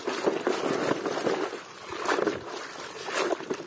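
Muddy water sloshing and splashing in a plastic basin as a hand scrubs a toy truck under the surface, in irregular swishes.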